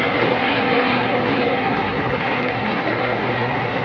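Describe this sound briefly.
A slow-pull test rig's motor runs steadily while drawing a rescue toboggan end to end under load.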